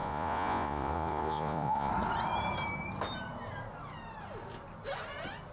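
A vehicle passing on the street, its noise swelling to a peak about one and a half seconds in and then fading. Later, several short high chirping tones follow.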